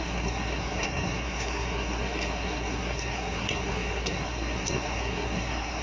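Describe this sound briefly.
Close-up eating sounds: about six short, sharp wet clicks and smacks from chewing and from fingers picking up rice and meat by hand, scattered over a steady low hum.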